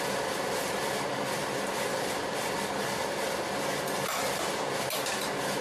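A metal ladle knocks against a stainless steel pan, three sharp clinks about four to five seconds in, as mixture is scooped out. A steady background hum runs underneath.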